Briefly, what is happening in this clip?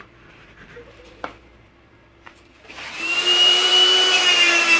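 A few light rubs and taps of handling.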